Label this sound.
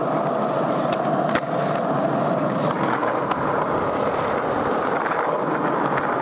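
skateboard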